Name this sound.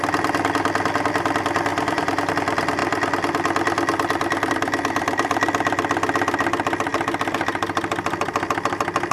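steam traction engine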